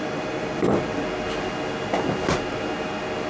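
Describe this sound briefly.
Sand being scooped into a plastic bucket and the bucket handled on a kitchen scale: a few sharp knocks and clatters of scoop and bucket.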